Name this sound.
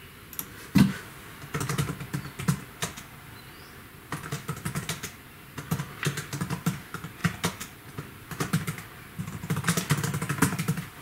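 clicking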